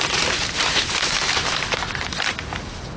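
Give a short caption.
A folded sheet of paper being handled and unfolded.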